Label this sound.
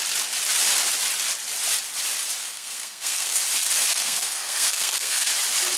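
bubble wrap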